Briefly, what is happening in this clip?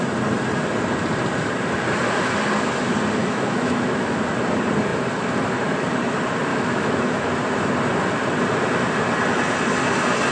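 Inside a car driving on a rain-soaked highway.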